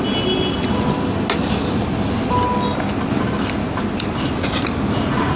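Steady road traffic noise, with light clinks of eating utensils and one sharp click about a second in.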